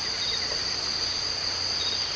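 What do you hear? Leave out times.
Tropical forest ambience.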